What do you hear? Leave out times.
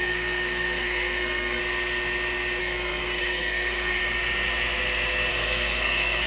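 Taig CNC mill running its cut-out program: the spindle motor gives a steady whine while the stepper-driven axes feed the quarter-inch flat end mill.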